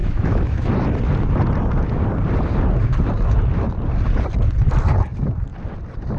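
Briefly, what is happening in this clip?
Rushing wind on a helmet-mounted action camera's microphone, with ice skate blades scraping and chopping on the icy downhill race track at speed.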